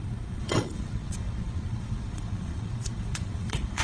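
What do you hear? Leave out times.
Glass hot sauce bottles being handled on a tabletop.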